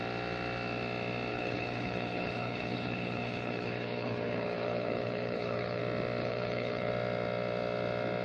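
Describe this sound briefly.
British Seagull two-stroke outboard motor running steadily, pushing the small boat along under way, with water noise from the hull.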